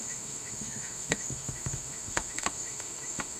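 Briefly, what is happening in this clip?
A high-pitched, steady drone from a chorus of insects.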